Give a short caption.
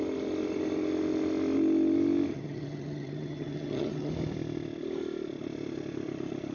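Viper 150cc dirt bike's single-cylinder engine running under way, its pitch rising and falling as the throttle opens and closes.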